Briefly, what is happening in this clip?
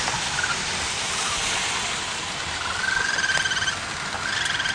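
Raccoon in a storm sewer calling.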